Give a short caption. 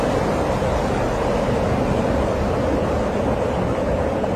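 Wind blowing across the microphone: a steady, low rumbling rush with no breaks.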